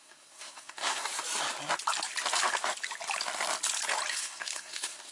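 From about half a second in, water splashes and sloshes in an ice-fishing hole as a hooked fish is pulled up through it and handled at the edge, with a rapid run of irregular splashes and knocks.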